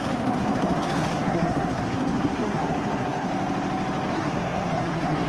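Small radiator-cooled stationary diesel engine running steadily, with a rapid, even beat of firing strokes.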